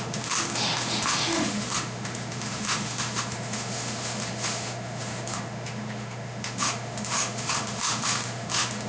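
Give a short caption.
Plastic 3x3 Rubik's cube being turned by hand during a solve: irregular clicking and clacking of the layers in quick flurries with short pauses, and a few sharper clacks. A steady low hum runs underneath.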